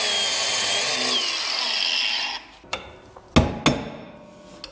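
Angle grinder with a cutoff wheel cutting into steel at a wheel stud for about two and a half seconds, its high whine sagging as the wheel bites, then shutting off. Two sharp knocks follow about a second later.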